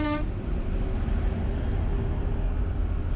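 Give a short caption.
Steady low rumble of a diesel bus engine and road noise, heard from inside the bus cabin.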